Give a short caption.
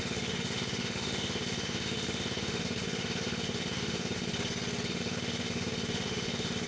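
Troy-Bilt TB30R riding mower's small gas engine running steadily with an even, rapid firing pulse.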